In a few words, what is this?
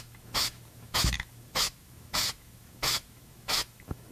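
spray paint can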